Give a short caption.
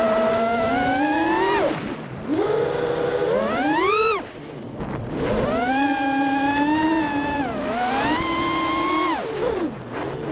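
Armattan Marmotte FPV quadcopter's brushless motors and propellers whining, the pitch rising and falling with the throttle, with brief dips where the throttle is cut.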